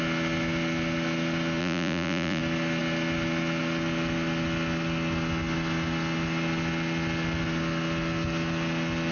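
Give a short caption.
Outboard motor of a small open boat running at a steady cruising speed, heard from aboard the boat: a constant drone whose pitch holds level throughout.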